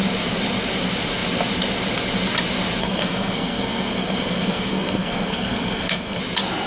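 A few small metallic clicks as a hex key works the set screws of shaft collars on a rod: a faint one a little past two seconds in, then two sharper ones about half a second apart near the end. A steady low hum runs underneath.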